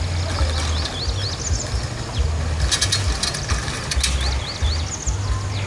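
Birds chirping in many short, quick notes that rise and fall, over low wind rumble on the microphone, with a few sharp clicks around the middle.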